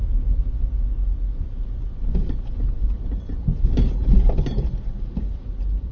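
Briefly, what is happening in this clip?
Low, steady rumble of a 2010 Jeep Liberty driving slowly, its engine and tyres on pavement.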